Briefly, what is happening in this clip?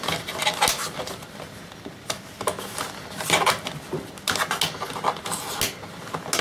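Irregular clicks, taps and knocks of hard plastic as a Toshiba laptop is handled upside down and its battery release latches are worked to free the battery.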